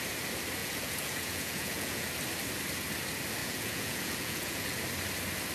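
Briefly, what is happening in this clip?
Steady rush of water flowing in a shallow, muddy ditch.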